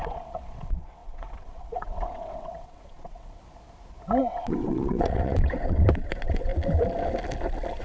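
Sea water sloshing around a camera held at the surface. About four seconds in, the sound turns to a louder, muffled rumble and gurgling as the camera goes underwater.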